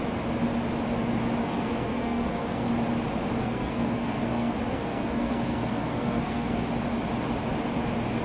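Tokaido Shinkansen trains standing at the platform, their onboard equipment humming steadily, with a low tone that swells and fades every second or so.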